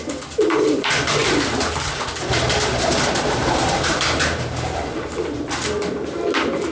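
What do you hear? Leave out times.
Domestic pigeons cooing over and over, several birds at once, with scattered clicks and brief rustling noise in between.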